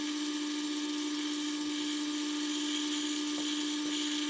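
Metal lathe parting off a 3/8-inch brass bar, played back fast: a steady, unchanging whine over an even hiss.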